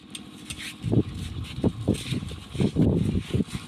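Bicycle rattling and thudding as it is ridden, with irregular low thumps starting about a second in.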